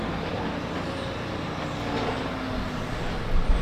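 Payloader engine running steadily at a distance while it spreads straw in a barn pen, heard as a steady machine noise with a low rumble swelling near the end.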